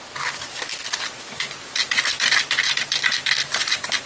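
A plastic spoon stirring dry loose glitter in a small plastic cup: a gritty scraping and rustling in short, irregular strokes.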